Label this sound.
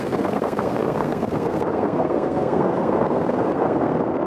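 wind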